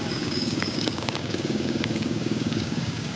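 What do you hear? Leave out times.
Steady rain falling on tree leaves, an even hiss with many separate drops ticking through it.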